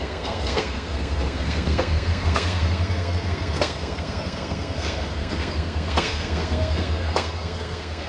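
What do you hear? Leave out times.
CFR Class 65 'Jimmy' diesel-electric locomotive, an LDE2100 re-engined by General Motors, shunting passenger coaches with a steady deep engine rumble. High wheel squeal wavers up and down throughout, with frequent clicks of wheels over rail joints.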